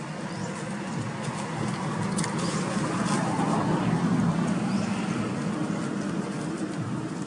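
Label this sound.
voices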